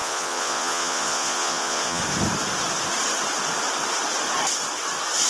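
Steady rain falling on a paved alley. Near the end come a few short swishes about a second apart, as a stick broom sweeps the wet concrete.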